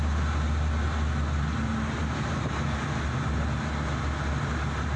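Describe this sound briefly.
Steady engine drone and road noise of a vehicle cruising at a constant speed, heard from on board, with a strong low hum that holds level throughout.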